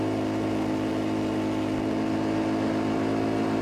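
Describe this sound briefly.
Engine of a Scag V-Ride stand-on commercial mower running steadily while mowing, its pitch wavering slightly.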